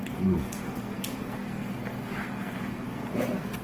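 A short "mm" of enjoyment, then soft wet chewing and mouth clicks from eating boiled crawfish tail meat, with a few scattered sharp clicks over a steady low hum.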